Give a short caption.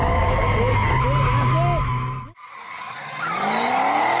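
Nissan S15 200SX's turbocharged SR20DET four-cylinder drifting, the engine revving in repeated rising sweeps while the tyres squeal without a break.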